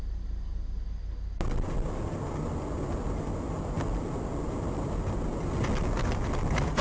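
Dash-cam recording of vehicle noise: a low steady hum, then, about one and a half seconds in, a sudden jump to very loud rushing noise. The noise grows harsher about six and a half seconds in.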